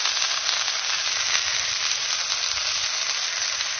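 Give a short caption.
Food sizzling steadily in the frying pan of a Trangia spirit-stove cookset.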